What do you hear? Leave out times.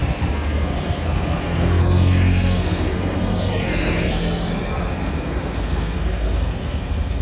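Wind buffeting the microphone over street traffic, with a few vehicles passing.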